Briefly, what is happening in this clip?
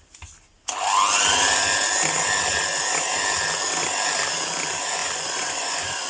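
Electric hand mixer beating flour into cake batter.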